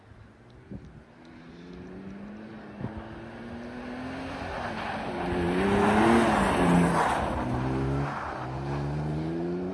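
Toyota Tacoma pickup with its cat-back exhaust chopped off, accelerating past. The engine note climbs in pitch and is loudest as the truck goes by about five and a half seconds in, then drops once and climbs again as it pulls away.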